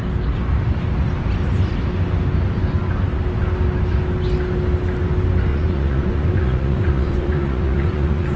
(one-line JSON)
{"title": "Plaza de las Naciones Unidas, CABA, Argentina - Floralis", "date": "2018-06-27 13:00:00", "description": "Los sonidos en los que está inmersa la Floralis Genérica.", "latitude": "-34.58", "longitude": "-58.39", "altitude": "11", "timezone": "America/Argentina/Buenos_Aires"}